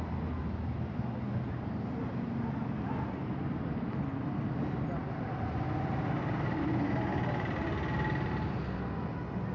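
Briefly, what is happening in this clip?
Steady low rumble of engines and street traffic, with voices in the background.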